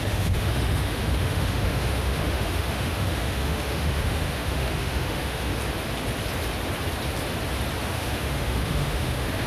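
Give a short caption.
Heavy rain pouring steadily.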